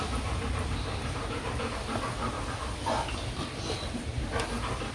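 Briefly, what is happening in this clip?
A Hungarian Vizsla dog panting quietly and steadily, with a few faint clinks of a metal spoon spreading mashed pumpkin on a plate.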